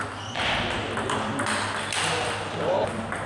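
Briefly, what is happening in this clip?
Table tennis ball clicking back and forth off the rackets and bouncing on the table during rallies.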